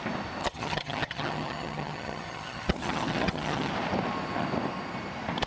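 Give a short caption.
Aerial fireworks display: shells launching on sparkling tails and bursting overhead.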